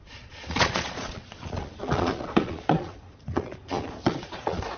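Packaging and plastic parts being handled: an irregular run of light rustles, crinkles and taps, beginning about a second in.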